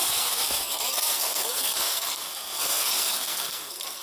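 Rustling of leaves, brush and clothing as someone moves and crouches through dense undergrowth close to the microphone, loudest in the first second or so.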